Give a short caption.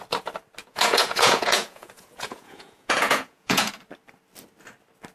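Sliding paper trimmer cutting cardstock.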